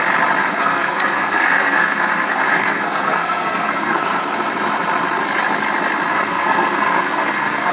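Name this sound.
tractor engine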